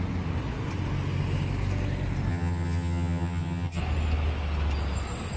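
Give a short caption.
Busy city street traffic: cars and double-decker buses passing close by, with a low steady engine hum from a nearby bus.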